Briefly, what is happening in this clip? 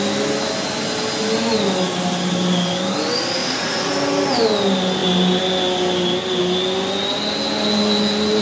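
Prolux X8 Elite backpack vacuum with its EBK360 power nozzle running continuously over carpet.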